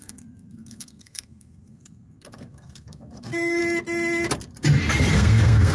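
Keys jingling and clicking at the ignition of a 1970 Buick Skylark, then a short steady tone in two pulses, and about five seconds in the engine starts right up and keeps running.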